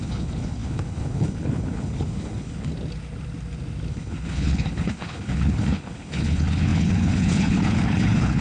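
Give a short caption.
Radial engine of an agricultural crop-duster running on the ground with its propeller turning.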